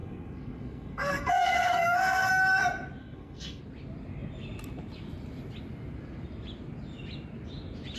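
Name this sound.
rooster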